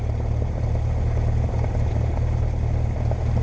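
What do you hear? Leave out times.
Cessna 172M's piston engine running at low taxi power, a steady low drone heard from inside the cabin.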